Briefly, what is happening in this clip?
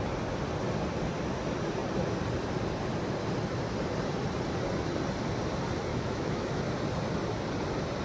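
Steady rush of water from a mountain stream, an even, unbroken noise that holds without change.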